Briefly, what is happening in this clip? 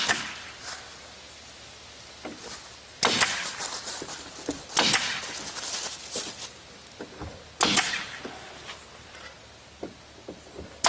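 Pneumatic nail gun firing nails through exterior wood siding sheeting into the 2x4 framing.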